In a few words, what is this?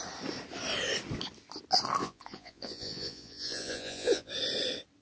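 human voice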